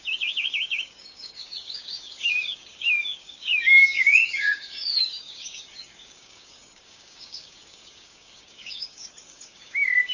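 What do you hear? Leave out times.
Songbirds singing varied, warbling phrases in three bouts.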